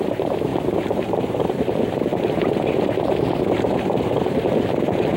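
Indistinct murmur of a crowd, many voices at once with no single voice standing out, growing gradually louder.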